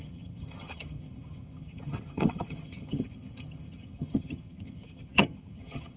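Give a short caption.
Wrench clicking and knocking on the 18 mm nut of a car's stabilizer link while trying to loosen it.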